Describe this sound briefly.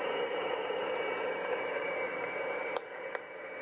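Icom HF transceiver's loudspeaker hissing with band noise and static between voice transmissions on the 20-metre band, with a steady whistle running through the hiss.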